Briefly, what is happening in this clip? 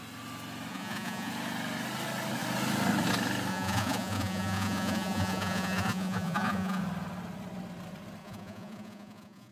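A LuAZ off-road jeep's engine running under load as it pulls through deep mud.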